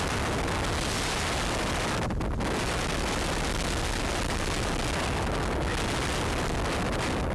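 Strong storm wind ahead of Hurricane Sandy blowing hard through the trees and buffeting the microphone, very loud throughout, easing for a moment about two and a half seconds in.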